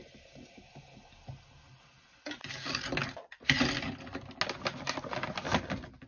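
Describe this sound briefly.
Light clicks and knocks of things being handled.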